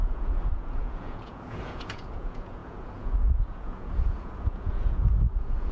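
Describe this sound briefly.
Wind buffeting the microphone in gusts, with a few light knocks scattered through.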